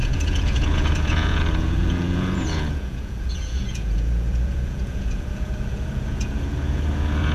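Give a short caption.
Car engine and tyre noise heard from inside the cabin while driving on a paved road: a steady low hum.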